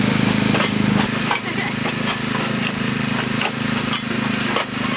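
Diesel locomotive engine running steadily as the train rolls along, with scattered clicks and knocks from the moving train. The engine drone eases slightly about one and a half seconds in.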